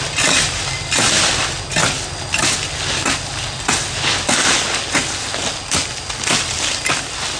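Repeated chopping with a hand-held blade: a steady run of sharp strikes, about one and a half a second, some with a swish between them.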